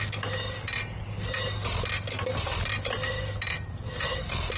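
4 hp Nelson Brothers hit-and-miss engine being turned over by hand on its flywheels without firing yet, priming fuel up to the carburetor. Its valve gear and ignitor give irregular metallic clicks and clinks, over a steady low hum.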